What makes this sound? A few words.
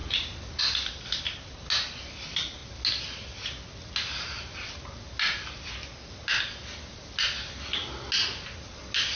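razor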